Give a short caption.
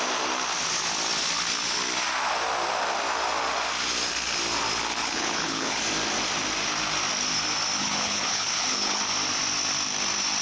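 Twin Pratt & Whitney Canada PT6A turboprop engines of a de Havilland Canada DHC-6 Twin Otter floatplane running at taxi power: a steady high turbine whine over propeller noise.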